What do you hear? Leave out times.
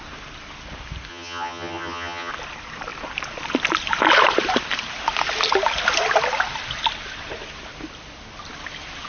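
Sea ice, sludge and pancake ice, lapping against the shore in surges of crackling wash.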